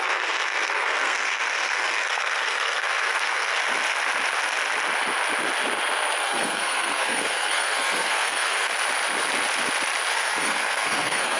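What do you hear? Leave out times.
Steady rushing noise of riding along on a unicycle, mostly wind over the camera's microphone.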